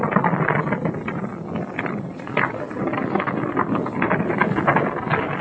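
Snowboard sliding over snow: an uneven scraping hiss full of small crackles, with a louder crunch just after the start.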